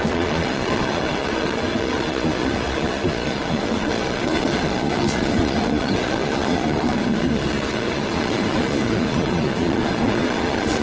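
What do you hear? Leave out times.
Passenger train running along the track, a steady rumble with wheels clacking over rail joints.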